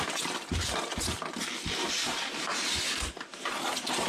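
Hands rummaging through foam packing peanuts in a cardboard box and lifting out a smaller cardboard box: irregular rustling and scraping with a few light knocks.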